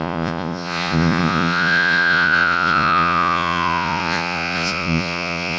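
Tokyu 3020 series electric train pulling away: the whine of its inverter-driven traction motors rises in pitch to a peak about one and a half seconds in, then glides down, over a steady running rumble with a few short clicks.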